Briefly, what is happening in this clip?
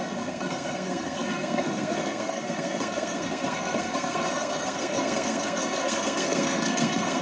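Gauge 1 model trains running on the layout's track.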